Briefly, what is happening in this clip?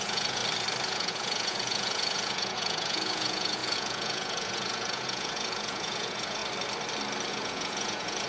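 Metal lathe running steadily, spinning a steel vise handle in its chuck while abrasive paper is pressed against the ball end to polish it, adding a hiss over the machine's steady hum.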